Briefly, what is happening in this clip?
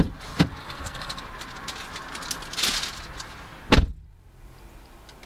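Clicks and thuds of a parked car's door or power window.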